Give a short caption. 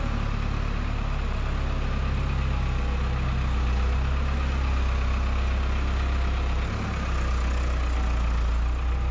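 Farm telehandler's diesel engine running, a loud low drone.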